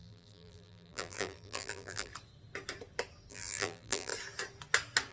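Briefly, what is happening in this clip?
Metal spoon knocking and scraping against a cooking pan while stirring the oats.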